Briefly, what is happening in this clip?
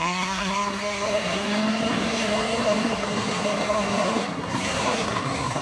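Radio-controlled racing boats running flat out, several high-pitched motor whines overlapping, with their pitch wavering up and down as the boats race.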